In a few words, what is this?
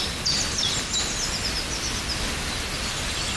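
songbird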